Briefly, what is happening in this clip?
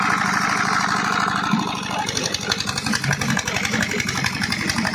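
Stationary flywheel engine running steadily, belt-driving the tubewell's pump, which is delivering water from its outlet pipe: the pump is primed and working.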